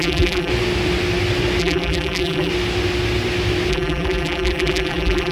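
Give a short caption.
Steady machine hum and hiss with one constant tone, unchanging throughout.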